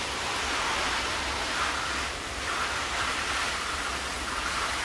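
Steady hiss of water sprayed onto the soil as the beds are given a good soaking, easing briefly about halfway through.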